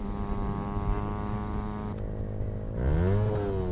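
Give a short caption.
Suzuki Satria FU 150 fuel-injected single-cylinder motorcycle engine running steadily at road speed.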